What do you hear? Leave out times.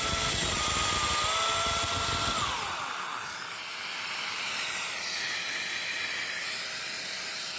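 A few light clicks and knocks while a Festool Domino XL DF 700 joiner is set against a softwood beam.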